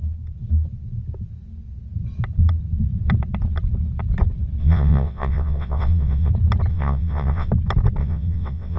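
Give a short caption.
Vehicle driving fast over a rough, rocky dirt trail, heard from inside the cab: a constant low rumble from the engine and tyres, with many sharp knocks and rattles as it bounces over rocks.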